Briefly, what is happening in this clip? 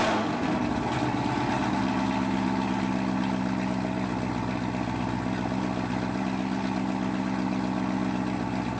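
6th-gen Chevrolet Camaro engine starting.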